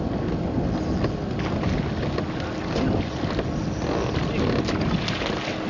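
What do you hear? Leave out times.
Wind buffeting the microphone and choppy water lapping at a bass boat's hull, under a faint steady hum.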